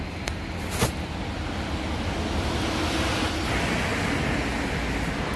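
Steady outdoor background noise at night: a low rumble with a hiss over it, the sound of distant traffic and wind on the microphone, with a click about half a second in.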